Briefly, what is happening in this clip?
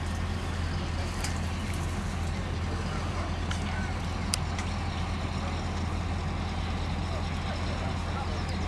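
Steady low drone of a heavy vehicle engine running at idle, with men's voices talking in the background and a few faint sharp cracks.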